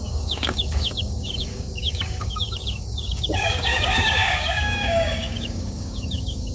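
Baby chicks peeping, many short falling high notes in a steady run. About three and a half seconds in, an adult chicken gives a longer call lasting about a second and a half.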